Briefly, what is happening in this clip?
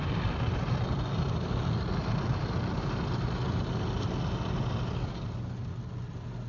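Mark VII ChoiceWash XT soft-touch car wash, heard from inside the car's cabin: spinning cloth brushes scrub against the body and glass while water sprays over it, over a steady machine hum.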